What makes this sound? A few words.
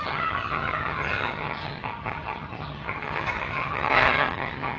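chicken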